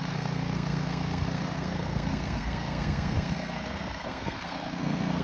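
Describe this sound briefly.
Ariens track-drive two-stage snowblower's engine running steadily under load as the machine chews through and throws snow.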